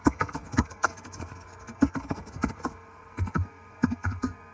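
Typing on a computer keyboard: irregular keystrokes, quickest in the first three seconds, then a short pause and two more small runs of keys.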